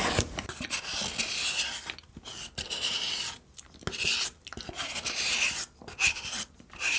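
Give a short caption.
Close-miked eating of soft cream-topped cupcake: wet chewing and lip-smacking in short irregular bursts, with a few sharp clicks and a wooden spoon scraping in the paper cup.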